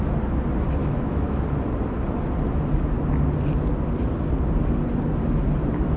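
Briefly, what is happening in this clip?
Steady low hum and rumble of an underground metro station's ambience, with a few faint ticks.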